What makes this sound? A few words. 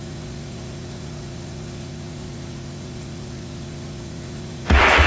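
mains hum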